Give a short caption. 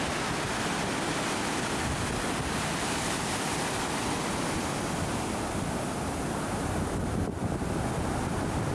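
Pacific Ocean surf breaking and whitewater washing up the beach, a steady rushing noise, with wind buffeting the microphone in a low rumble.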